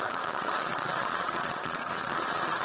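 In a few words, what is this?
firework fountain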